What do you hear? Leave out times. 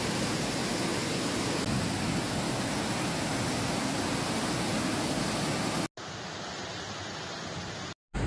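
Rushing floodwater and heavy rain, a steady noise of running water.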